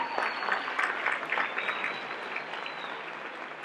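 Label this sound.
crowd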